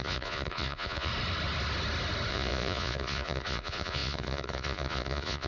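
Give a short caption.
Loud, continuous distorted noise with no clear pitch or beat, cutting out briefly for an instant several times, from a live stage performance.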